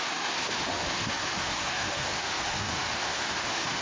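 Flowing river water running through piled rubbish, a steady rushing hiss.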